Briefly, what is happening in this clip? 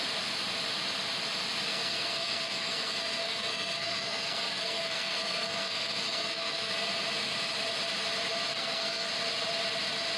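Hand-held propane torch burning with a steady hiss, its flame held into the burner pot of a home-built waste-oil furnace to light diesel starter fuel.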